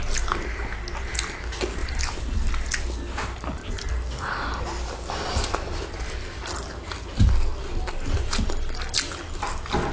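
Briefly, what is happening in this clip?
Close-up wet eating sounds: chewing and lip smacking on mouthfuls of rice and fish curry, with fingers squishing and mixing the rice on a stainless steel plate, in many irregular small clicks and squelches.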